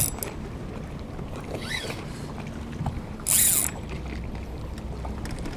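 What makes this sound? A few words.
fishing reel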